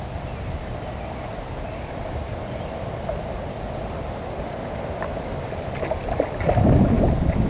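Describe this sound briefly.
Insects chirping in on-and-off pulses over a steady outdoor hush.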